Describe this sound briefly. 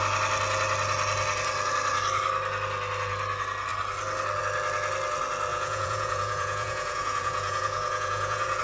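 Aicok ice cream maker's electric motor running steadily, turning the paddle through thick, nearly frozen ice cream.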